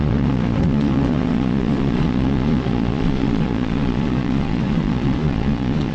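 A car driving along a road: steady engine and road rumble, with a single short click a little under a second in.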